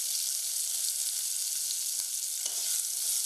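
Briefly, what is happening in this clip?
Chopped shallots, tomato, curry leaves and coriander hitting hot oil in an aluminium pressure-cooker pan and sizzling as they fry.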